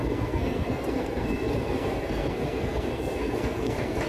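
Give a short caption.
ICF passenger coach running along the line, its wheels clattering over rail joints under a steady rumble.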